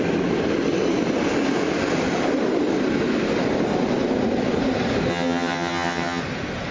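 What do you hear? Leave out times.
Passenger coaches of a locomotive-hauled train rolling past close by, their wheels running on the rails in a steady loud rush.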